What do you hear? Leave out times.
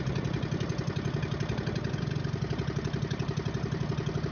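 Small engine of a motorized outrigger fishing boat running steadily with an even, rapid pulse, with no change in speed.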